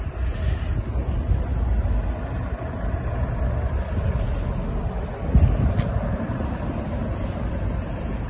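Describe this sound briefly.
Low rumble and handling noise from a hand-held phone being moved around inside a car.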